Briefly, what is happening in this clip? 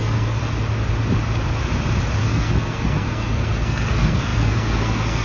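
Fishing boat's inboard diesel engine running steadily as the crabber moves slowly past at close range, a low even hum, with wind rumbling on the microphone.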